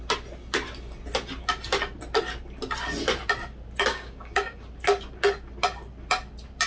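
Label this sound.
spoon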